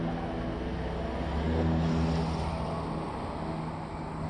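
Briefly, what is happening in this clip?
Road traffic: car engines running.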